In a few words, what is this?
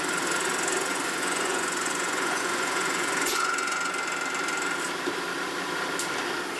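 milling machine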